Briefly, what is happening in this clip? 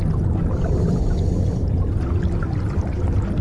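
Muffled, rumbling water ambience, like a swimming pool heard underwater.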